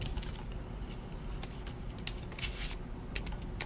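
Trading cards and clear plastic card sleeves being handled on a table: a scatter of faint clicks and light rustles.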